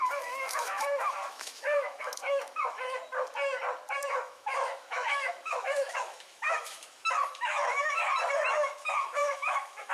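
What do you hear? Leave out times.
A pack of rabbit hounds baying together, many overlapping voices in full cry, the sound of dogs running a rabbit's track.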